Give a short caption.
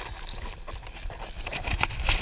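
Irregular clicks and knocks from an airsoft player's rifle and gear being handled and moved, over a rough rustle.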